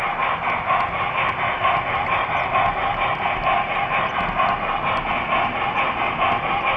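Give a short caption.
Model ES44AC locomotive pulling a train of model grain hopper cars, running close by on the layout's track.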